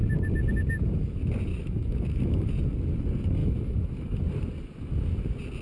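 Steady low rumble and hiss of a dog sled gliding over packed snow, with wind buffeting the chest-mounted microphone. In the first second a quick, even run of about a dozen short high peeps sounds over it.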